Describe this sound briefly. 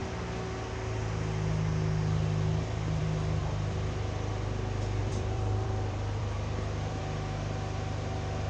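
Alexander Dennis Enviro200 single-deck bus's diesel engine heard from inside the saloon, idling steadily.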